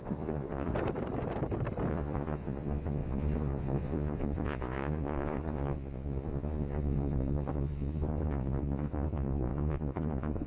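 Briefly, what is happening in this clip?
Wind buffeting the microphone on the open deck of a motor yacht under way: a loud, uneven rumble with irregular gusts throughout.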